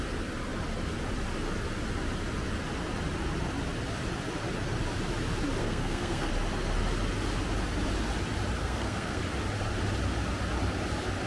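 Water from a small canal weir running over it in a steady, even rush.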